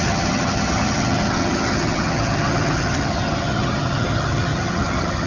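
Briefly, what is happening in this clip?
Kubota tractor's diesel engine running steadily as it pulls a rotary tiller through wet paddy mud, slowly fading as the tractor moves away.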